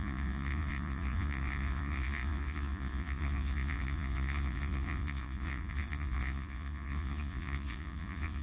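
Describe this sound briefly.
Polaris RZR side-by-side's engine running steadily under way, a continuous low rumble with little change in speed.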